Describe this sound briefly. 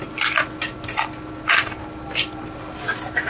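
Plastic action figures being picked up off a display stage by hand: a string of light, irregular clicks and taps as the figures are handled and lifted.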